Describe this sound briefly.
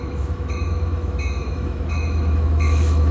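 Long Island Rail Road DE30AC diesel locomotive approaching and passing close by at the head of a bi-level passenger train.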